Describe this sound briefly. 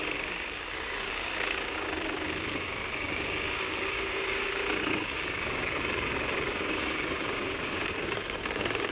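Skil 7.5-amp corded reciprocating saw with a Milwaukee nail-embedded wood-cutting blade running under load, sawing through the nails between pallet deck boards and a stringer. It runs continuously with a high motor whine that shifts a little in pitch.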